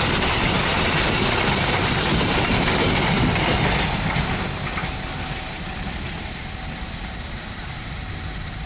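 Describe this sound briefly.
Diesel-hauled passenger train passing close by: the locomotive's engine is heard approaching.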